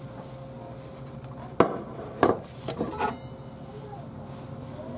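A metal baking tray is set down on a stainless steel counter. It lands with a sharp clank about two seconds in, then gives three lighter knocks as it is shifted into place.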